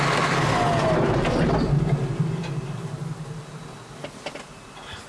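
John Deere 6150R tractor's six-cylinder diesel engine idling, heard from inside the cab, with the engine still cold. It dies away steadily over the last few seconds.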